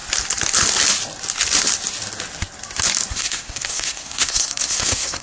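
Plastic fork stirring and scraping a crumbly powder-and-water candy mix in a plastic tray, a run of irregular scratchy, rustling strokes. It is the dough for the rice ball in a Popin' Cookin' kit, being mixed until no dry powder is left.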